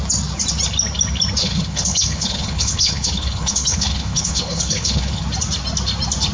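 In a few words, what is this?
warbler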